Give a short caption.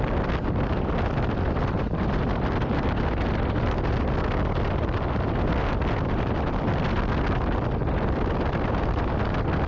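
Honda Rebel motorcycle running steadily while being ridden, under constant wind noise buffeting the microphone.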